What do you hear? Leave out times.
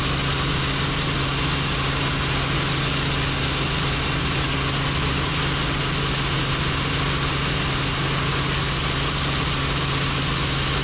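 Helicopter in flight: steady turbine and rotor noise with a strong low hum and a faint high whine that comes and goes.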